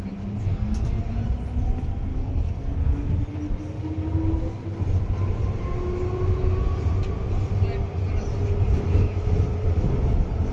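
MTR Island Line M-Train heard from inside a carriage, pulling away: the traction motor whine climbs slowly and steadily in pitch as the train gathers speed, over a constant low rumble of wheels on track.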